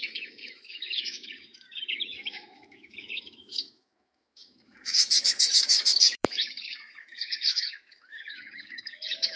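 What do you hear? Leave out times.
Many caged budgerigars chattering together: a dense stream of high chirps and warbles in bursts.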